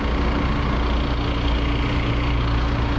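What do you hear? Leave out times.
Fire engine running with a steady low rumble.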